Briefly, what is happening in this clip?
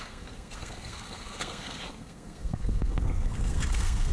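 Seawater sloshing and surging in the gap between concrete blocks at the foot of a harbour wall.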